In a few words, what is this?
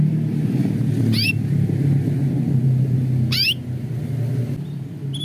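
canary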